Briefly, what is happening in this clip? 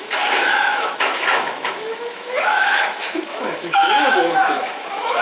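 A goat bleating repeatedly in short calls, mixed with people's voices.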